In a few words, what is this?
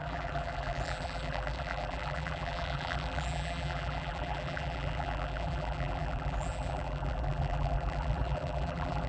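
diesel locomotive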